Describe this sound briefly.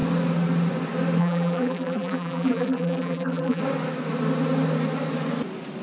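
Honey bees buzzing around an open hive, a steady low hum that wavers a little in pitch.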